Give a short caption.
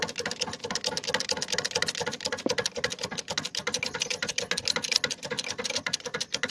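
Starfer 16-ton hydraulic bottle jack being pumped by its handle under load, a fast run of metallic clicks and clatter, played at double speed.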